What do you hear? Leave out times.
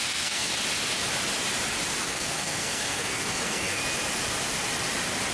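Steady, even hiss with no distinct motor whine or wheel clatter.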